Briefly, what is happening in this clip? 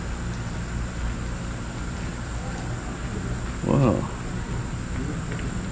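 Steady high-pitched insect trilling over a low outdoor rumble.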